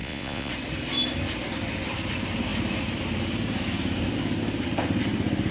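A small engine idling steadily, a low rumble of rapid, even pulses that grows slowly louder.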